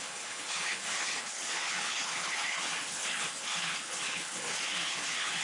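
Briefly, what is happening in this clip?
Vacuum cleaner running with a steady airy hiss that flutters and shifts as the nozzle is worked over a boxer dog's coat.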